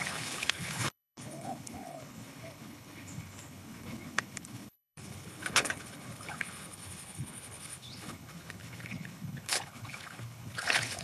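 Long-handled metal hoe pulled through waterlogged grass and mud: rustling and splashing with a few sharp knocks, busiest about ten and a half seconds in, broken twice by brief silences.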